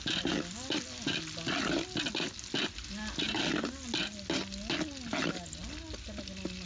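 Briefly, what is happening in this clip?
Chopped garlic and onion sizzling in hot oil in an aluminium wok while a metal spoon stirs them, clinking and scraping sharply against the pan.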